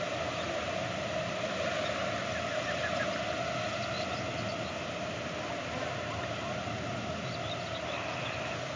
Between some old abandoned salt marshes, a mosquitoes cloud. More exactly, it's a gnat cloud, carried away by the wind.
Les Portes-en-Ré, France, 21 May 2018